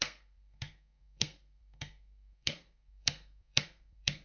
Sound effects > Objects / House appliances
Flipping Light Switch 4
The sound of a light switch being flicked on and off. Recorded with a 1st Generation DJI Mic and Processed with ocenAudio